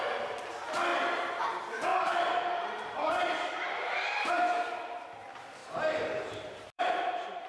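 A voice singing held, sliding notes over a backing track, with the sharp smacks of boxing gloves hitting focus mitts.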